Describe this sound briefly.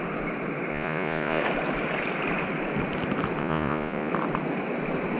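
Steady wash of shallow sea water and light surf close around the wading angler, with no speech.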